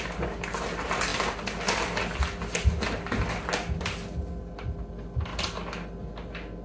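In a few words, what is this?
plastic packaging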